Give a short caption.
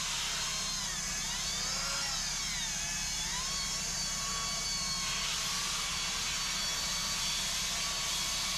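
A corded power tool spinning a scrub brush against cloth seat upholstery.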